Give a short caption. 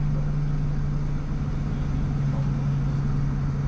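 Inside a Scania L94UB/Wright Solar single-deck bus on the move: its 9-litre five-cylinder diesel running under load, the engine note holding steady pitches and stepping to new ones several times.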